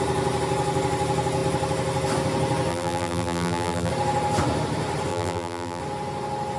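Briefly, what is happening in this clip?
Darin DRC-75 cereal bar cutting machine running.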